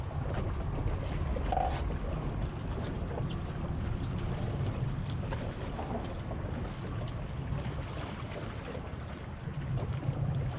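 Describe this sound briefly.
Water lapping against a small skiff's hull beside bridge pilings, with wind buffeting the microphone and scattered small clicks and knocks from handling the tackle.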